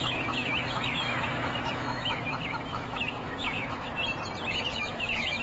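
Birds chirping, many short quick calls overlapping throughout, over a faint steady outdoor background.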